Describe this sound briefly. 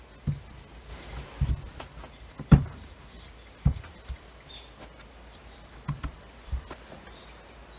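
Wooden rolling pin rolling out croissant dough on a wooden cutting board.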